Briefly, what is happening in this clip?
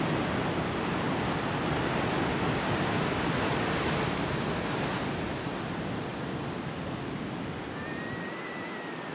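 Heavy Atlantic surf breaking on a rocky shore: a steady rushing roar of waves that swells and eases.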